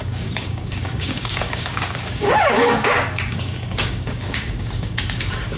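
Sheets of paper being folded and creased on a tabletop: faint rustles and small crisp clicks as fingers press the folds. About two and a half seconds in, a brief, louder sound slides up and down in pitch.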